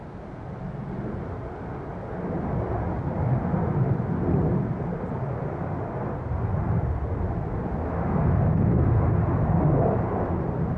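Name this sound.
jet airliner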